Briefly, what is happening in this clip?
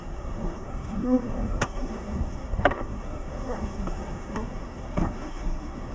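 A mass of honeybees buzzing steadily as a package is shaken out into a top bar hive, the bees agitated by the dumping.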